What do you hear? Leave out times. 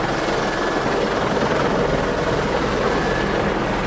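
Helicopter running on a landing approach, heard from inside the cockpit: a steady high turbine whine over engine and rotor noise.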